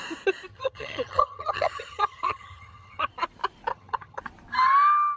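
People laughing hard in short bursts of giggles, with a high rising squeal about four and a half seconds in. Near the end the sound cuts to the steady low drone of a boat's engine.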